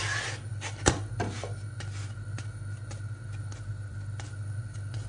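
Wooden spatula pressing and rubbing a puffed spinach flatbread in a dry nonstick frying pan, with a few light clicks and one sharper tap about half a second in. A steady low hum runs underneath.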